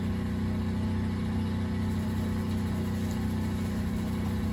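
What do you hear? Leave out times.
A steady low mechanical hum, unchanging throughout.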